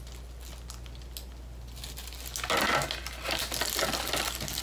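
Clear plastic packaging crinkling as a new motorcycle helmet visor is unwrapped and handled: faint scattered crackles at first, then louder, denser rustling from about two and a half seconds in.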